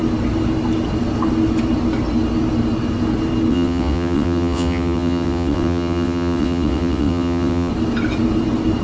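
A steady low hum with a faint hiss, and a few soft, faint splashes as pieces of peeled yuca are slipped into a pot of hot water.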